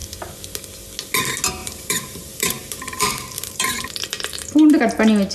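Cumin seeds spluttering in hot oil in a steel pressure cooker: sharp, irregular pops that get louder and more frequent about a second in.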